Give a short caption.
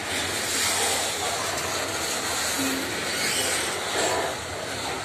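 Loaded grain hopper wagons of a freight train rolling past close by: a steady rumble of steel wheels on rail, broken by irregular sharp clanks and knocks from the wagons.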